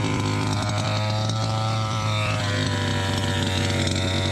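Small gas two-stroke engine of a Rovan Baja 5B RC buggy running steadily at an even pitch.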